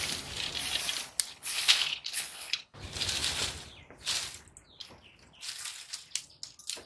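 Thin dry sticks rustling and clattering as they are gathered by hand into a bundle, loudest in two long stretches in the first half, then a few lighter clicks and taps.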